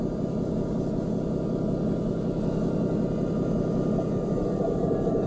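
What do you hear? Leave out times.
JDModel JDM-158 Mercedes Zetros 6x6 RC truck running as it crawls over dry pine needles.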